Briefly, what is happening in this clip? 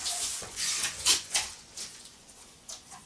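A cardboard shipping box being cut and torn open: packing tape slit and ripped off, and flaps pulled apart, in an irregular run of short rips, scrapes and rustles with a few dull knocks as the box is handled.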